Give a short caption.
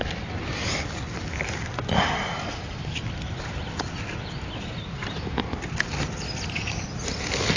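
Rustling and crunching of dry pine-needle litter from footsteps and hands, with scattered sharp snaps and clicks.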